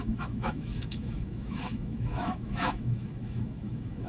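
Pen scratching across a paper worksheet in a run of quick strokes, then a few longer ones, as lines are drawn over a diagram.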